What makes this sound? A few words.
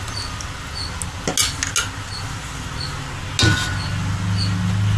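spoon and pot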